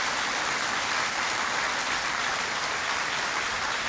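Audience applauding steadily, a dense even clatter of many hands clapping.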